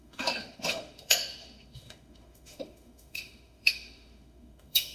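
Metal lid clinking against a hammered-glass canister as it is fitted on and handled: three sharp clinks in quick succession about half a second in, then a few more spaced-out clinks, each with a brief ring.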